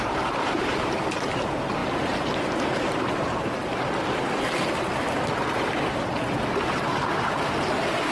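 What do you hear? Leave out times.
Small bay waves washing and lapping.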